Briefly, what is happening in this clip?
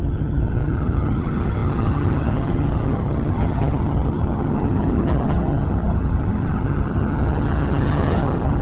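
Road traffic passing close.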